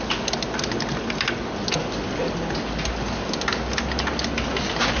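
Computer keyboard and mouse clicking: scattered, irregular light taps and clicks as the software is worked, over a faint low room hum.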